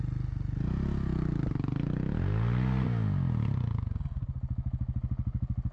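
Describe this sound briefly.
KTM 1090 Adventure's V-twin engine running at low speed over rocky ground, its revs rising and falling again and again as the throttle is worked.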